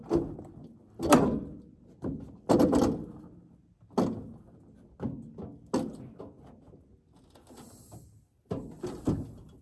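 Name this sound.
truck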